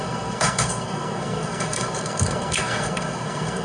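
Eggs being cracked into a mixing bowl: a sharp crack about half a second in, then a few softer taps and knocks as the egg drops in and the shell is handled.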